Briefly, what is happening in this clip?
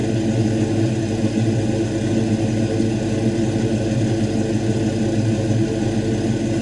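1995 Ford Mustang SVT Cobra's 5.0-litre V8 idling steadily through headers, dual exhaust and Flowmaster mufflers.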